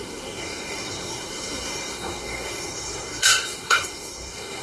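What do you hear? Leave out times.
A spoon clinking against a stainless steel bowl a handful of times as spice powders are added.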